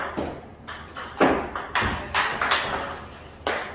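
Table tennis ball struck with backhand loop and topspin strokes in a practice drill: sharp clicks of the celluloid-type ball on the paddle rubber and bounces on the table, several each second in an uneven rally rhythm.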